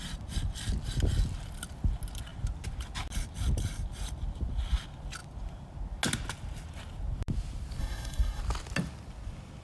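A large bushcraft knife working wood: a run of quick, repeated scraping strokes for several seconds, then two sharp wooden knocks about three seconds apart.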